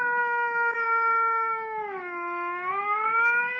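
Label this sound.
cat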